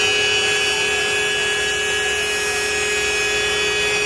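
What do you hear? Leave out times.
KSRTC bus's diesel engine and road noise, heard from inside the bus.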